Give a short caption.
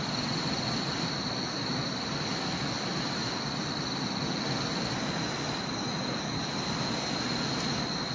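Steady high-pitched insect chirring, a cricket-like trill holding one pitch without a break, over a faint even hiss.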